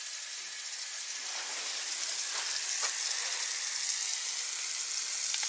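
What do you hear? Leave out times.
Pork belly sizzling in a hot pan, a steady hiss with frequent spitting crackles.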